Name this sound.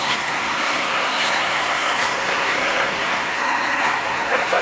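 road traffic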